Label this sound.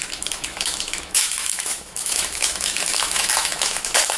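snack wrapper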